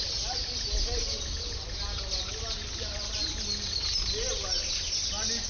Maweni Farm, Soni, nr Lushoto, Tanzania - by the lake, with singer